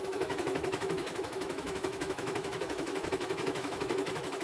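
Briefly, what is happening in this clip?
CNY portable computerized embroidery machine stitching a design, with a fast, even needle clatter that runs without a break.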